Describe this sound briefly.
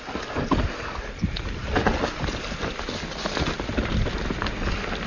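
Wind rushing over the microphone of a moving bike, with the rattle and knocks of the bike jolting over a rough trail.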